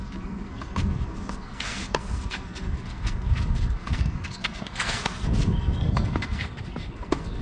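A tennis rally on a clay court: sharp pocks of racket strikes and ball bounces, with the near player's footsteps and shoes scuffing on the clay close by. Two longer scraping bursts come about one and a half and five seconds in.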